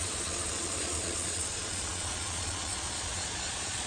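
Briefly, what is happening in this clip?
High-pressure steam jetting from the wand of an Optima CMF diesel steam cleaner onto an air-conditioner condenser coil: a steady, loud hiss with a low rumble beneath it.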